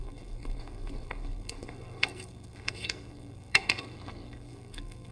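A few faint metallic clicks of channel-lock pliers gripping and rocking a pressed-in spark plug heat tube in the cylinder head of a Dodge 5.2 Magnum V8, working it loose; one click just past the middle is sharper than the rest.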